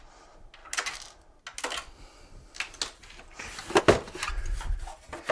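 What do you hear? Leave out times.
Irregular light metallic clicks and clatter of hand tools and small screws being worked loose and set down.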